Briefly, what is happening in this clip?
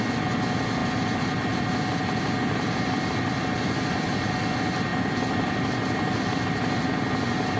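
Helicopter in flight heard from inside the cabin: a loud, steady engine and rotor noise with a constant whine running through it.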